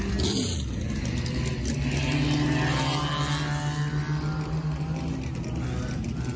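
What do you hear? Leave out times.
Engines of several stock cars circling a short oval track, passing close by, their pitch rising and falling as they accelerate and ease off through the turns.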